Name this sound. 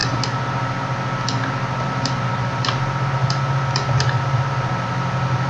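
computer mouse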